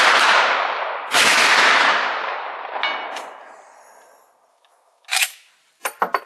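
Two shots from a Winchester Model 1894 lever-action rifle in .38-55 firing black powder, about a second and a half apart, each echoing away for a second or more. A short ringing knock follows a couple of seconds later, then a few quick clicks of the lever action being worked, and another sharp report near the end.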